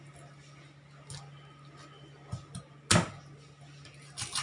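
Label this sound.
knife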